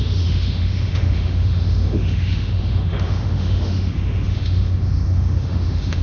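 Outdoor lake ambience: a steady low hum with a few faint bird chirps.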